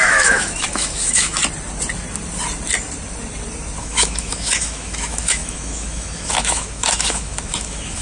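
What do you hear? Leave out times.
Crows cawing repeatedly in short bursts, over scattered sharp clicks and taps from a knife cutting meat on a wooden chopping block.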